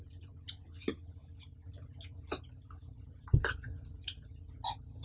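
Hands handling a cardboard retail box, with scattered light taps and clicks of fingers on the cardboard. About two and a half seconds in there is a short scrape, and about a second later a dull thump as the box comes down onto the table. A faint steady low hum lies underneath.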